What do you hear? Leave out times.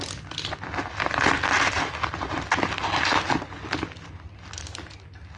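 Black plastic parcel wrapping and packing tape crinkling and tearing as they are cut open with a small blade and pulled off by hand, in irregular rustles with sharp crackles.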